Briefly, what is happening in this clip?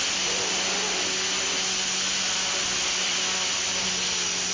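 Blade mCP X BL micro RC helicopter in flight, heard through its onboard camera: its electric motors give a loud, steady high-pitched whine over the hum of the spinning rotor.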